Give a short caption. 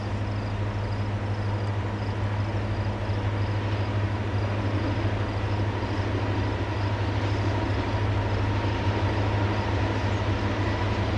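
Distant diesel freight locomotives approaching, their low engine drone growing slowly louder.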